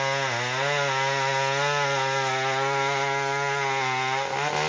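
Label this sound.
chainsaw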